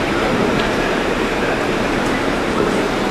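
Steady, even hiss of background noise, with no distinct event or pitched sound in it.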